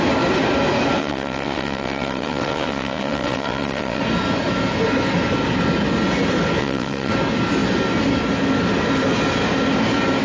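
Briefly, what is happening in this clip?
Manifest freight train's cars rolling past close by: a loud, steady rumble and clatter of wheels on the rails, with a thin steady high whine over it.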